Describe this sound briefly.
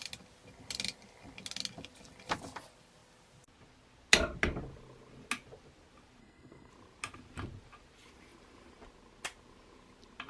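A ratcheting torque wrench clicking in short, irregular runs as it turns a service-hole plug into an engine block.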